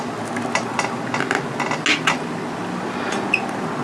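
Light clicks and taps from hands handling and posing a fashion doll on its stand, with one sharper click about two seconds in.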